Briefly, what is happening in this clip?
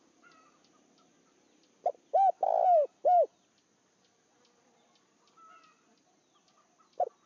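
Spotted dove cooing.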